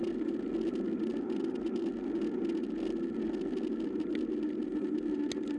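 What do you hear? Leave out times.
Mountain bike rolling fast on asphalt, heard through a camera mounted on the bike.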